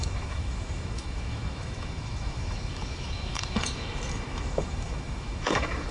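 Handling noise on a plastic kayak: a few light clicks about three and a half seconds in, then one sharp knock near the end followed by two smaller ones, as a just-caught fish and its spinnerbait are handled.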